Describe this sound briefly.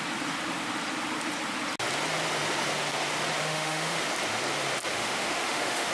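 Steady rush of flowing water.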